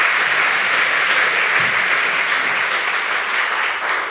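Audience applauding steadily.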